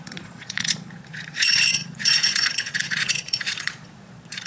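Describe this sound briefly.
Dry cat kibble rattling and clattering as it is poured from a plastic scoop onto a ceramic plate, in several bursts of sharp clicks.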